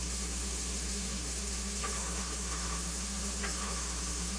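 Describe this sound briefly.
Steady electrical mains hum, a low buzz of several even tones, with faint hiss.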